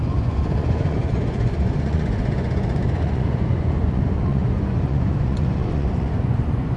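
Steady low rumble of distant city traffic heard from high on a rooftop, with no single vehicle standing out.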